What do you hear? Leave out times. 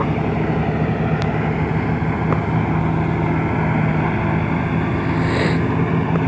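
Tractor engine running steadily as it works a flooded rice paddy: a continuous drone whose upper tone dips and rises slowly now and then.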